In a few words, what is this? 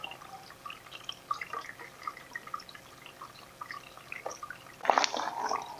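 dripping water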